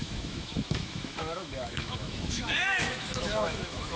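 Footballers shouting on an outdoor pitch, the loudest call about three seconds in, with two sharp thuds about one and two seconds in and a steady low rumble of wind on the microphone.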